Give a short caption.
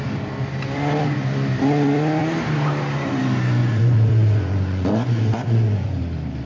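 A Fiat Uno race car's engine revving up and down as the car is driven hard through a cone slalom, with tyres squealing at times.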